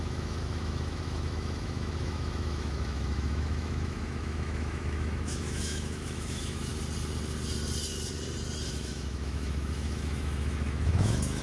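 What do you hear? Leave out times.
Small engines on a zero-turn mower with a front-mounted saw-blade brush cutter running steadily at idle.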